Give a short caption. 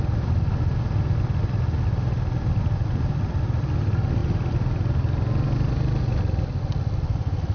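Motorcycle engine running while riding, with a steady drone.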